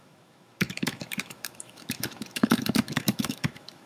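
Typing on a computer keyboard: after a brief quiet moment, a quick, uneven run of keystroke clicks with short pauses as a shell command is keyed in.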